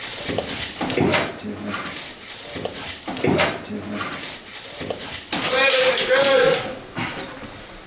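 A man grunting with effort, in short strained bursts about once a second, then a louder, longer straining groan near the end, as he levers a refrigerator up with a wooden board.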